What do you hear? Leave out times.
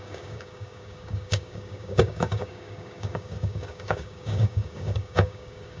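Small plastic parts of a desoldering gun's housing clicking and tapping as they are handled and fitted together by hand, irregularly spaced clicks over a faint steady hum.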